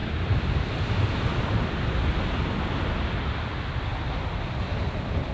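Ocean surf breaking and washing up the beach in a steady rush, with wind buffeting the microphone in a low, fluttering rumble.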